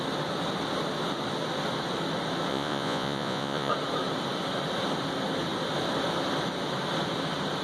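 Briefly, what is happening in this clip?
Miyano LM-21 four-spindle CNC turning center running, its spindles turning parts with a steady, even machine whir and hiss.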